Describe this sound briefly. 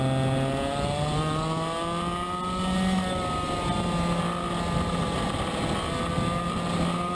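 A 100cc racing kart engine heard from on board, running under load as the kart drives the course.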